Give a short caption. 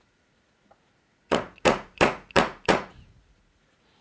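Small mallet lightly tapping a rosewood block to seat fret-marker dots into resin-filled holes in a rosewood fretboard.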